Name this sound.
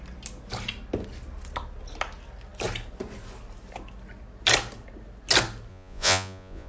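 slime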